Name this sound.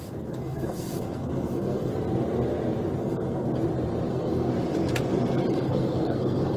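car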